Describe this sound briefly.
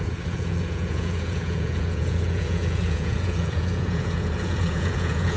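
Kubota DC-105X rice combine harvester running steadily while cutting and threshing rice: a diesel engine and threshing machinery giving a deep, even hum that grows louder as the machine comes closer.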